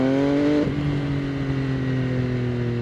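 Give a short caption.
2022 MV Agusta Dragster 800 RR's 798 cc inline-three engine breathing through a Fresco Trio Corse exhaust with its dB-killer fitted, heard from the rider's seat on the move.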